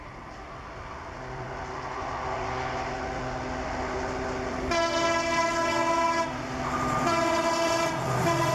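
Indian Railways WDP4 diesel-electric locomotive (EMD 16-cylinder two-stroke engine) approaching with a passenger train, its engine rumble growing steadily louder. About five seconds in its multi-tone air horn sounds, three blasts in a row, the pitch beginning to drop at the very end as the locomotive draws level.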